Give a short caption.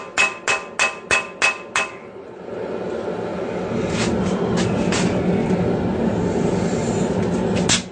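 Hand hammer blows on red-hot 80CrV2 steel on a steel anvil, drawing out a Bowie blade's tip.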